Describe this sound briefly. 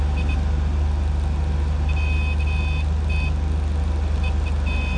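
Cessna 182's piston engine droning steadily in the cabin.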